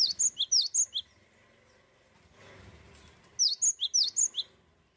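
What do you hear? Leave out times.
Cinereous tit singing.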